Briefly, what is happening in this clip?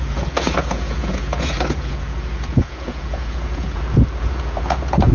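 Steady low mechanical hum, with scattered soft clicks and a few dull thumps over it.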